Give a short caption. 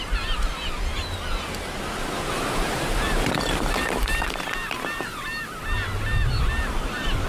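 Seaside ambience.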